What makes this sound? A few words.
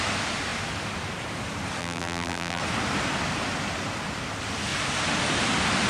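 ocean waves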